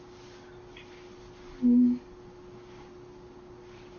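A single short closed-mouth "mm" from a person, about halfway through, over near-silent room tone with a faint steady hum underneath.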